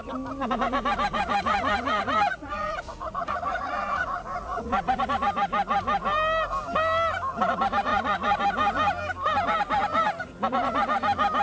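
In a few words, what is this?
goose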